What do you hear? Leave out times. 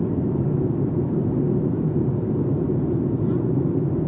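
Steady in-flight cabin noise of a Boeing 737-800: a deep, even roar of airflow and its CFM56 turbofan engines, heard from a window seat over the wing.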